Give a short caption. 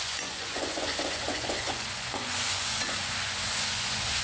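Marinated chicken and onions sizzling as they fry in a metal kadai on a gas stove.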